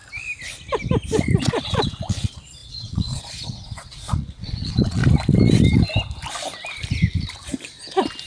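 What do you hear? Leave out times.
Small birds singing, with quick repeated high chirps all the way through.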